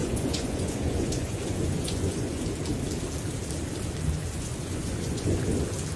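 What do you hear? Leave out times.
Steady rain in a thunderstorm.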